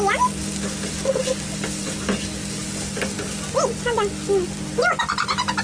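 Food sizzling in a nonstick wok while it is stirred and scraped with a metal spatula. About four and a half seconds in, a loud, high, wavering vocal call cuts in over the frying.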